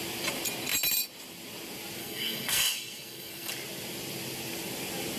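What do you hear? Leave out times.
Metal clinks from a steel vernier caliper handled against a thick laser-cut steel block.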